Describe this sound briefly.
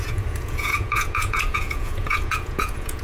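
A cooking utensil scraping and knocking against a metal saucepan as thick buckwheat porridge is scraped out into a stainless steel bowl.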